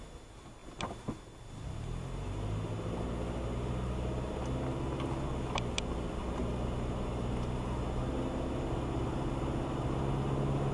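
Car engine and road noise heard from inside the cabin: quiet at first while the car waits at a stop, then rising about one and a half seconds in as it pulls away and settles into a steady cruise. A few light clicks sound early on and again near the middle.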